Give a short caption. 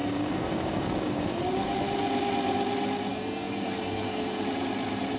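Handheld electric drill with an ARTU carbide-tipped multi-purpose bit drilling into a ceramic tile, running steadily with a high motor whine.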